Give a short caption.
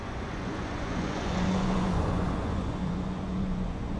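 A road vehicle passing by.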